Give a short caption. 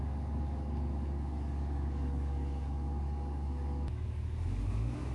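Komatsu D58E crawler bulldozer's diesel engine running steadily as the machine moves and pushes soil.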